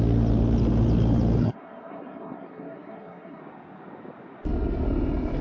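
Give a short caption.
Mi-8AMTSh transport helicopter's rotors and twin turboshaft engines running, a loud steady drone.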